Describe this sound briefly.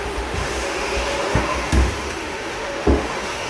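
Samarkand bread dough being pressed, lifted and set down by hand on a marble slab, giving irregular dull thumps and knocks, about eight in all, over a steady background hum.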